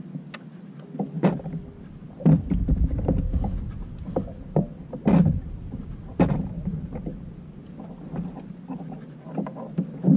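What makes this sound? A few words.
kayak gear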